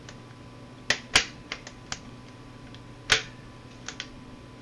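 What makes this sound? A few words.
CPU heatsink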